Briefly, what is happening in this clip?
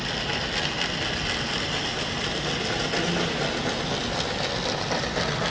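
Electric model train running on a layout's track.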